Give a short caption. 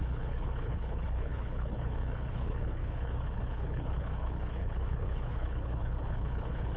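Massey Ferguson 135's 2.5-litre three-cylinder Perkins diesel engine running steadily under load while pulling a two-furrow reversible plough through the soil. Loud and close, with an even, unchanging engine note.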